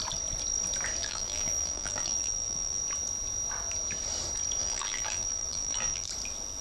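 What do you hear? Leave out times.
Papaya slices being rubbed and swished by hand in a steel bowl of water, with small splashes and drips at irregular moments. A steady high-pitched tone runs under it.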